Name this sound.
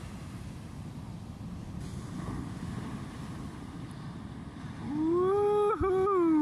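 ocean surf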